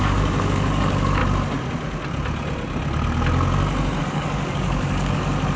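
JCB 3DX backhoe loader's diesel engine running steadily as the machine works its front bucket, easing off for a moment about two seconds in and then picking up again.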